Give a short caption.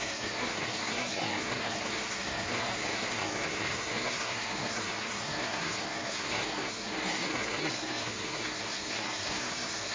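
Can lid production line machinery running on a factory floor: a dense, steady mechanical din.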